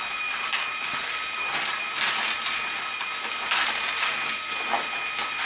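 LEGO Technic 42100 Liebherr R 9800 excavator's Control+ motors whining steadily as the bucket curls forward into a pile of plastic 2x2 round LEGO bricks. Loose bricks clatter and click against the bucket and each other several times.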